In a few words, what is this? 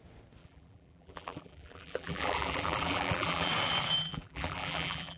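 pouring water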